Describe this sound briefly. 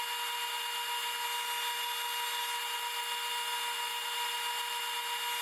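Wood lathe and dust collector running steadily, a constant whine over a rushing hiss of air.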